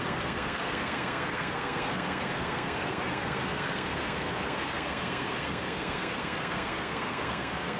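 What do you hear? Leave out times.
Severe storm wind and heavy rain in a steady, dense rush, with the wind buffeting the microphone.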